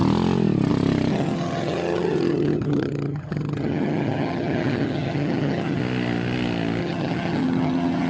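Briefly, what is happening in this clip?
Trail dirt bike engine revving up and down under throttle as it climbs a steep dirt slope.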